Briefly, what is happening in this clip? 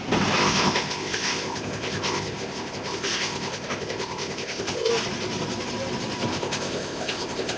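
Electric ice block crusher grinding a block of ice fed into its steel hopper: a loud, steady rattling grind with a constant whine.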